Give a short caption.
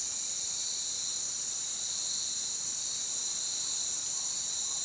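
Steady, high-pitched chorus of tropical forest insects, with a faint pulsing in its lower band.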